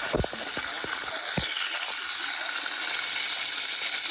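Breaded chicken pieces frying in hot oil, a steady sizzle that grows a little louder in the second half. A few sharp knocks sound in the first second and a half.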